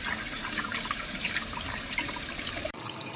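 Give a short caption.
Kitchen tap running onto a gutted fish in a stainless steel sink, hands rubbing and splashing as the blood along the backbone is rinsed out.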